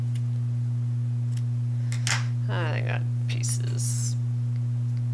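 A few faint light clicks, the sharpest just under two and a half seconds in, followed by a brief wordless vocal sound, over a steady low hum.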